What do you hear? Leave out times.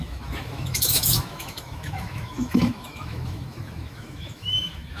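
A macaque handling a plastic water bottle and letting it drop onto a tiled floor: a brief crinkling rustle.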